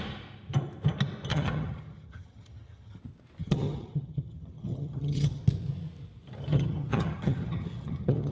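Irregular metal clinks, rattles and knocks of a manure spreader's steel feed chain being handled and reconnected, with knocks on the spreader's wooden floor.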